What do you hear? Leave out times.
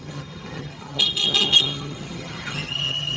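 Escort motorcycle engines running as they ride past.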